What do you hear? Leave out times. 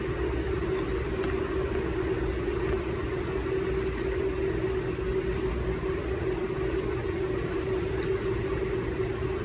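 Steady low hum of room tone in a large hall, unchanging throughout.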